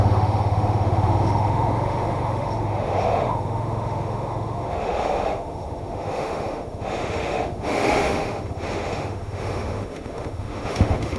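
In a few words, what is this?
motorcycle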